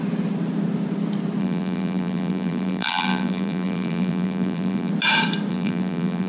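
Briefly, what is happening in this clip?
A spoon clinking against a skillet as sauce is served out.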